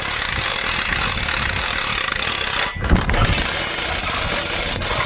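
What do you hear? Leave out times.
A 3200 lb two-speed hand winch being cranked in high speed, reeling in its cable on a doubled line to lift a log. A steady mechanical clatter.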